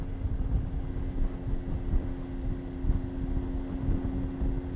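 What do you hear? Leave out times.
A small motorbike engine running at steady cruising revs while riding, its even hum holding one pitch, with wind rumble on the microphone.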